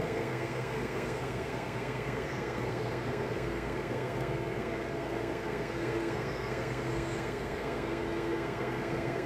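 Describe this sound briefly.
Steady mechanical hum: an even drone holding a few constant tones, with no change in pitch.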